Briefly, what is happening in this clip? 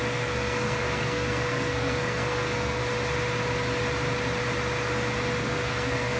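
TIG welding on stainless pipe: a steady electrical hum from the Miller welder and arc.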